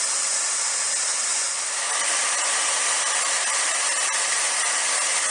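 Steady rushing hiss of jet aircraft in flight, engine and airflow noise with little low rumble, growing slightly louder about two seconds in.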